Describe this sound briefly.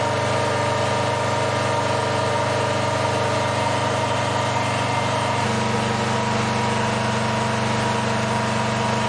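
Generator engine running with a steady hum.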